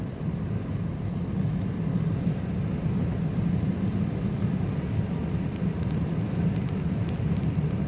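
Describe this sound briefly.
Steady low rumble of a vehicle driving on the road, heard from inside its cabin.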